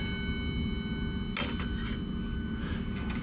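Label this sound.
saw blade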